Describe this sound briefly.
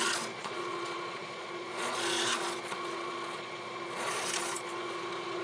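Drill press motor running with a steady hum while a 1¾-inch Forstner bit bores into a wooden board. There is one long cut.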